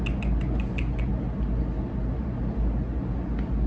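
Fiskars rotary cutter rolling across fabric on a cutting mat, making a quick run of short ticks in the first second or so, then fainter ticks under a steady low room hum.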